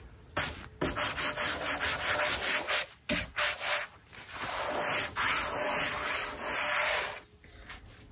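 A freshly sawn American chestnut slab being slid off the log on a bandsaw mill, wood scraping on wood. It comes as a run of short scrapes and then one longer steady scrape, stopping about six and a half seconds in.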